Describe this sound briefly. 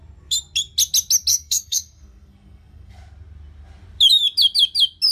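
Orange-headed thrush singing loudly.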